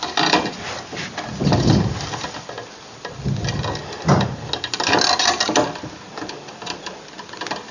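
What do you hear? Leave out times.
Needle-nose pliers clicking and scraping as they bend stripped copper wire ends into hook loops for screw terminals, the wires and tool knocking against a metal electrical box.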